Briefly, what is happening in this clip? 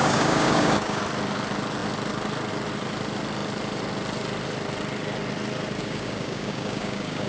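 Two walk-behind petrol lawn mower engines running together on a homemade double mower while cutting grass.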